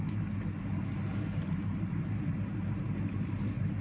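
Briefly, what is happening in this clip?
Steady low motor hum, like a fan running, with scattered small clicks and taps.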